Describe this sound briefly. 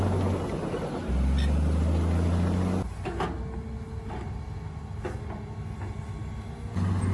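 Heavy diesel engines of a Hitachi excavator and a stuck dump truck running and revving under load, their low note rising and falling.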